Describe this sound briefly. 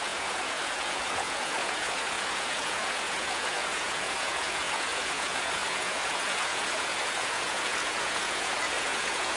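Small mountain stream rushing and splashing over rocks, a steady, even rush of water.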